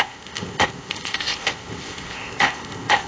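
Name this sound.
batoning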